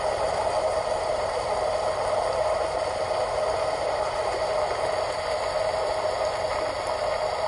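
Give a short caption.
Handheld hair dryer blowing: a steady motor whine over rushing air.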